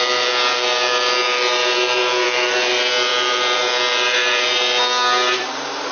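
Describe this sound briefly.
Makita 2012NB portable planer thicknesser running under load as a board feeds through: a steady motor whine with the rasp of the cutter block planing wood.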